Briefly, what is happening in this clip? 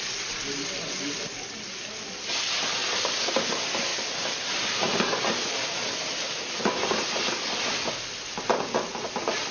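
Sliced artichokes sizzling in oil in an aluminium sauté pan, with a spoon scraping and clinking against the pan as they are stirred.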